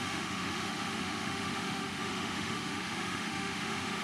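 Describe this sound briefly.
Diesel engine of heavy road-construction machinery running steadily at a constant speed, an even drone that does not rise or fall.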